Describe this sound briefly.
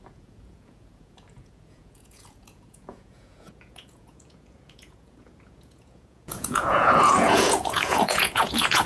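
A few faint clicks as a knife and a fork cut into a soft cake made of milk and chocolate.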